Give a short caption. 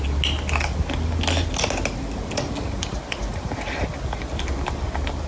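A kitten chewing dry kibble: faint, irregular crisp crunches as it bites the pellets.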